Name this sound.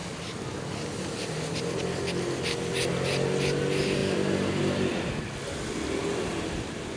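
vehicle engine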